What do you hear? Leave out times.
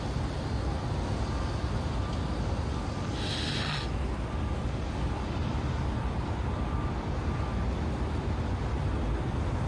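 Jet airliner passing close by.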